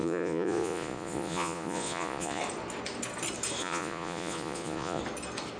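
Two boxer dogs, a puppy and an adult, play-wrestling, with short dog vocal sounds and scattered sharp clicks and scuffles from their play.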